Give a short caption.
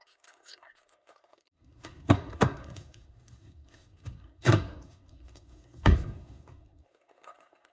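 Large cardboard box being tipped over and handled on a wooden floor.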